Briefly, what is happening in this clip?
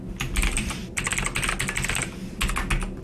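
Computer keyboard typing: runs of quick key clicks broken by short pauses.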